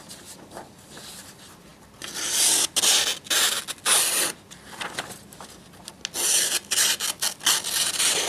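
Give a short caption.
A hunting knife slicing through a sheet of paper in a paper-cut test of its edge's sharpness.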